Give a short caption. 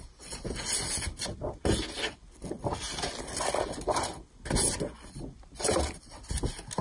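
Sheets of coloured craft paper rustling and sliding against each other as they are leafed through, in several separate swishes.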